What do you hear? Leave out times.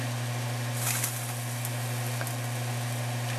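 A loud, steady low electrical hum runs throughout.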